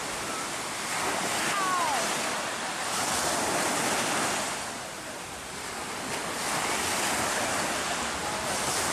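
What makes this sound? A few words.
ocean waves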